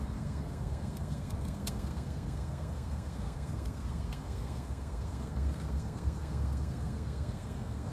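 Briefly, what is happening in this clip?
Steady low rumble of outdoor background noise, with faint scattered clicks as garden greens are snipped off their stems by hand.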